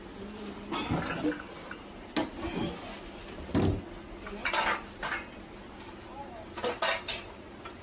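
Household things being moved and handled: scattered knocks, clatters and rustling as pillows, bedding and stored items are shifted about, with a heavier knock about three and a half seconds in.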